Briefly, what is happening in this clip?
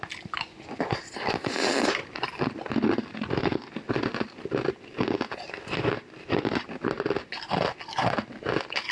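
Close-miked biting and crunching of frozen purple ice cubes.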